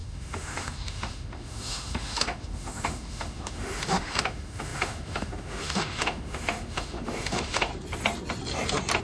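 Single-cylinder stationary diesel engine of an irrigation pump set turning over at low speed with its flywheel spinning, giving a rhythmic mechanical clatter of a few clicks a second over a low rumble. It grows gradually louder toward the end.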